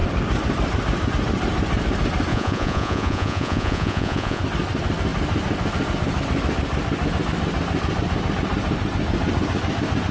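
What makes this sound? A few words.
diesel engine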